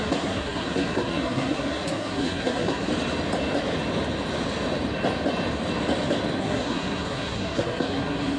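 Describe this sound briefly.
Freight cars, mostly covered hoppers, rolling steadily past: a continuous rumble of steel wheels on rail, with sharp clickety-clack as wheels cross rail joints, coming in small groups as each car's trucks go by.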